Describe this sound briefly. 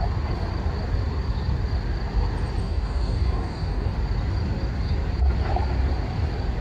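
Insects in the meadow chirring, a steady high-pitched buzz over a faint low rumble.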